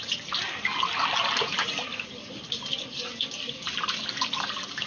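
Wet, irregular squelching and splashing of a hand kneading and squeezing a ground rice-and-cacao horchata mash inside a cloth strainer, with liquid dripping through the cloth.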